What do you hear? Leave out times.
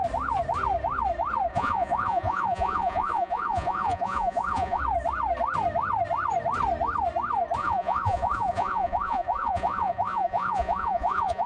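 Ambulance siren on its fast yelp setting.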